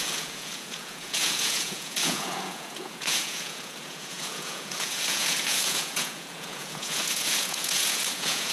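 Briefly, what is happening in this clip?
Machete chopping through dense vines and brush: about a dozen sharp, irregular strikes, with leaves rustling between them.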